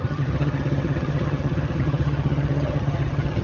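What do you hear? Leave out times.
Vehicle engine running steadily as a low drone.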